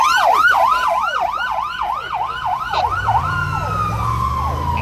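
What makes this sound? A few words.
fire engine siren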